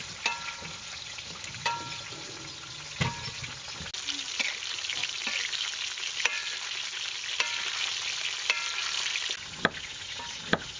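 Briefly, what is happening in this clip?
Knife slicing fresh ginger on a wooden cutting board.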